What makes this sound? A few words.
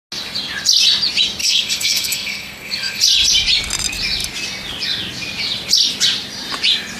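toy motor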